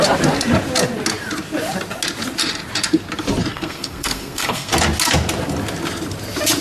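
Scattered light clicks and taps of a screwdriver working on a radio-controlled model car.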